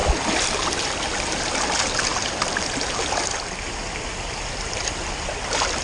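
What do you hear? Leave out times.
Creek water flowing over a shallow, fast stretch in a steady wash, with a few sharp knocks now and then.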